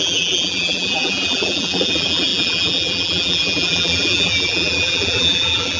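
Amtrak passenger train's stainless-steel coaches rolling past close by at speed: steady wheel-and-rail noise with a continuous high-pitched squeal from the wheels.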